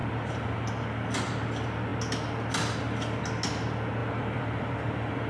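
A few sharp clicks and knocks from a diesel pump nozzle and fuel tank being handled at a semi truck's fuel island, the loudest about two and a half seconds in, over a steady low hum.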